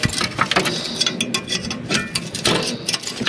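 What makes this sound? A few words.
angle grinder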